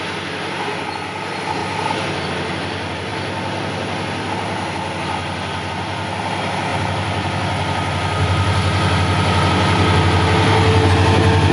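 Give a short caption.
WDP4B diesel locomotive approaching and passing with its engine running and wheels on the rails, the noise building as it nears, and sounding its horn in a long blast.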